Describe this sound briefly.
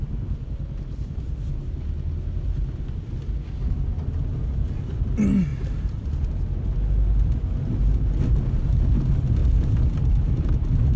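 A car driving: steady low rumble of engine and tyres on the road.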